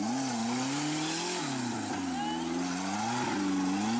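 Off-road competition 4x4's engine revving up and dropping back, about three times over, as it spins its mud tyres and flings mud.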